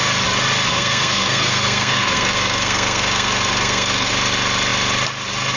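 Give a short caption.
Engine-driven hydraulic log splitter running steadily.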